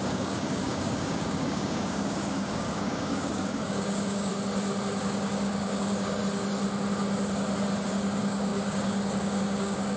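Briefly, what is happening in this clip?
John Deere X9 combine harvester and John Deere tractor engines running steadily in the wheat field, a continuous heavy machinery drone.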